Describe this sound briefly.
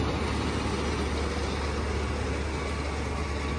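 Preet 987 combine harvester at work harvesting soybeans: its diesel engine's steady low drone mixed with the noise of the threshing and straw-discharge works.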